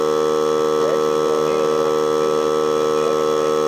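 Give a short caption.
Air compressor running steadily, a constant hum made of several even tones, feeding air to a wheel-rim forge that is heating a knife blank.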